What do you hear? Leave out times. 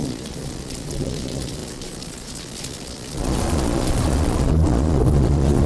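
Rain falling steadily.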